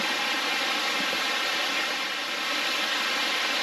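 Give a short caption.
Creek waterfall running over rock, a steady, unbroken rush of falling water.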